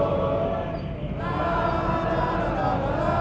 St-Etienne (42000)
Manifestation des "Gilets Jaunes"
quelques slogans